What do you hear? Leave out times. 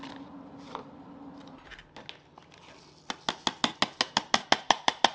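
Hand coffee grinder being emptied into a pour-over dripper: a few scattered knocks.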